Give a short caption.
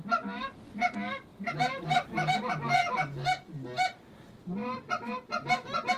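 A flock of geese honking, many rapid calls overlapping in a near-continuous chorus with a few short pauses.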